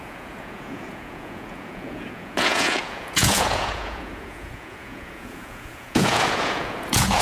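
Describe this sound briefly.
Aerial fireworks going off.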